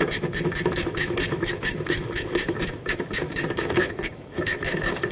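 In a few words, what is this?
ratcheting wrench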